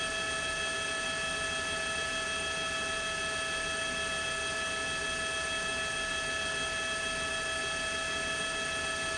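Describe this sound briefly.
Steady helicopter noise picked up aboard the aircraft: an even drone of engine and rotors with several high, steady whining tones over it that never change.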